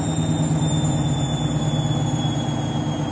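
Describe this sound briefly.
Candy Grand'O Vita washing machine drum spinning down with a badly unbalanced towel load: the motor's whine falls steadily in pitch and the rumble fades.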